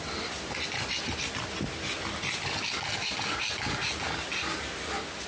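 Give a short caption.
Pug panting hard in labour, with some rustling of the blanket as she shifts on it.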